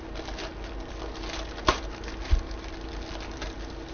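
Plastic packaging crinkling and rustling as it is handled and opened, with a sharp click about two seconds in and a soft low bump just after.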